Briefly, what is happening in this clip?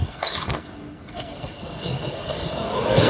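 Electric RC monster trucks running on dirt, their motors whining up and down in pitch as they are revved over jumps.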